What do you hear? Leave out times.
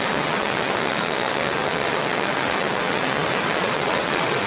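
Steady, dense hubbub of a crowded metro platform full of waiting passengers.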